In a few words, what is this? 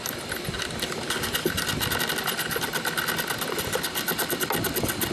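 ratchet wrench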